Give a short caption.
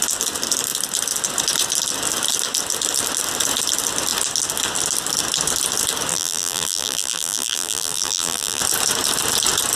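Rain falling, heard as a dense, irregular crackle of drops striking close by.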